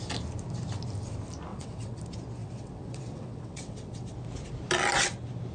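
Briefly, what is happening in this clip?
Mason's steel trowel scraping and scooping mortar, in a handful of short separate scrapes with quiet between them.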